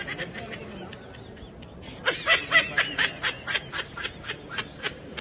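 A person laughing in a fast run of short bursts, faint at first and much louder from about two and a half seconds in.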